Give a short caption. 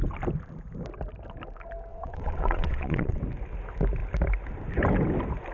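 Muffled rushing and gurgling of seawater around a submerged camera, a constant low rumble with irregular surges and crackles as it moves through the water.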